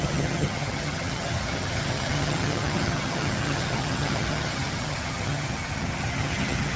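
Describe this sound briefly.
Ocean surf breaking and washing over rocks, under wind buffeting the microphone in a heavy, uneven low rumble.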